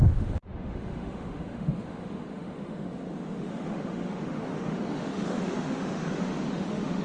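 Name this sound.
flowing water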